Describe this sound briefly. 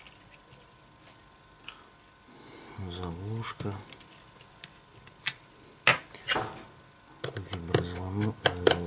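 Metal tweezers and small tools clicking and tapping against the opened iPhone 6's metal frame and internal parts: a scatter of sharp, small irregular clicks.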